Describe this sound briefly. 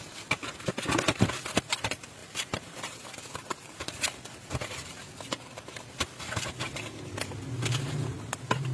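Thick cardboard puzzle cards being handled on a table: irregular small taps and clicks as pieces are picked up, fitted together and set down.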